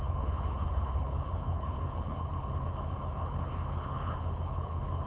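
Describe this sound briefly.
Steady low hum of a car running, heard from inside the cabin.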